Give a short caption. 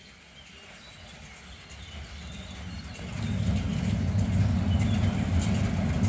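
Class 95 2-10-2 tank steam locomotive and its train approaching across a viaduct.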